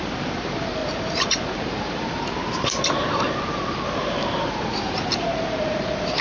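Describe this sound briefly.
Small scissors snipping crochet thread.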